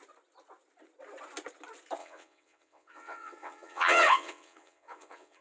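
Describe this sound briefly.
Domestic hens clucking while feeding.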